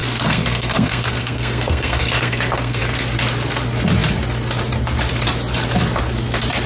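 Bok choy leaves crackling and sizzling as they are laid into a hot wok, a dense irregular patter of small pops, over a low steady hum.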